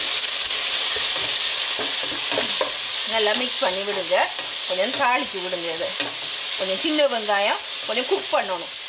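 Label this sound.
frying food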